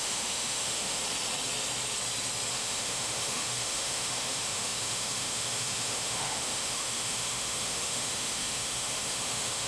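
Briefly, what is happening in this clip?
Timberking B-20 portable bandsaw mill's engine running steadily, with a high hiss from the spinning band blade.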